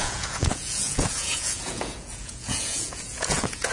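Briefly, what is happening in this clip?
Handling noise from a handheld camera being moved about: irregular knocks, scrapes and rustles.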